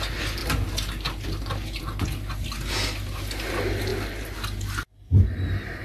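Emaciated puppy chewing chicken from a hand: small irregular wet clicks and smacks over a steady low hum. The sound cuts out briefly about five seconds in and comes back with a thud.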